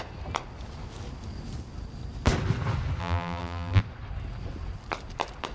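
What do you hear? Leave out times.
Aerial fireworks shells bursting: a scatter of sharp bangs.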